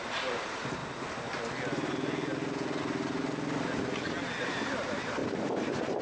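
A motor vehicle engine running close by, swelling for about three seconds and then fading, over street noise, with wind buffeting the microphone near the end.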